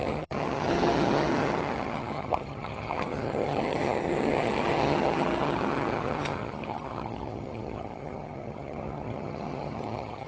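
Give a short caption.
Sea surf on a sandy beach.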